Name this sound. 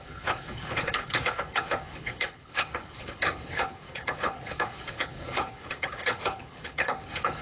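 ratchet spanner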